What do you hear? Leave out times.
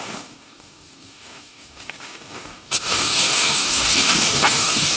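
Irregular sharp snaps and cracks over a light hiss.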